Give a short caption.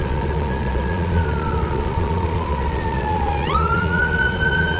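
Emergency vehicle sirens wailing, rising and falling slowly.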